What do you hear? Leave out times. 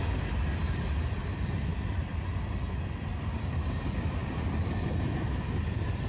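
Florida East Coast freight cars rolling past close by.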